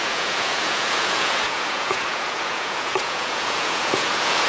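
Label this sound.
knife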